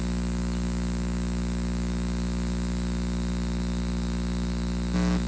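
Steady electrical hum and buzz on a wired microphone line: interference that may come from the cable or from the dog stepping on the cord. The buzz briefly gets louder a little after four and a half seconds in.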